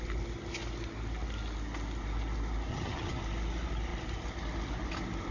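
City street ambience: a steady low rumble of traffic, with wind on the microphone, and a few faint clicks.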